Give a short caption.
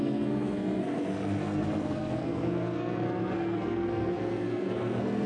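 Racing motorcycles on track, several engines heard at once, each rising steadily in pitch as it accelerates through the gears.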